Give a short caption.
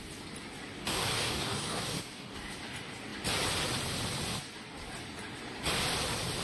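Automatic PET bottle blow moulding machine running over a steady mechanical hum.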